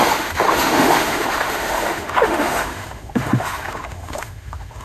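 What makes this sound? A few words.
water splashing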